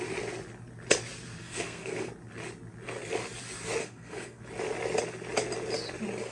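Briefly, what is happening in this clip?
Electric makeup brush cleaner spinning a powder brush in its bowl of soapy water.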